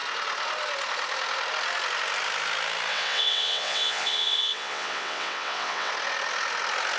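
Vintage tractor engines running as tractors drive past in procession. About halfway through, a horn sounds twice in quick succession.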